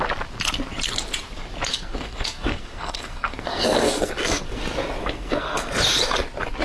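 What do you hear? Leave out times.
Close-miked eating of braised meat.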